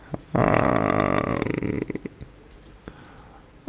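A man's drawn-out, creaky hesitation sound, like a long "e-e-e", lasting under two seconds from about half a second in, with a few soft mouth clicks around it.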